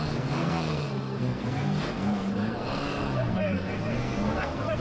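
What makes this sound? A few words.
car engine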